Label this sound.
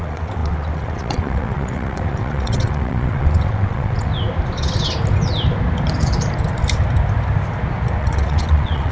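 bird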